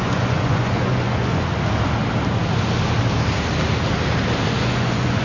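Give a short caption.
Motor boat under way: its engine runs with a steady low drone under the rush of water along the hull and wind noise.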